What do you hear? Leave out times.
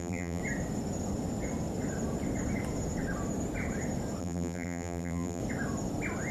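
Many birds chattering in quick, short chirps over the steady low wash of distant waves breaking on rock, with a thin, steady high-pitched tone above them.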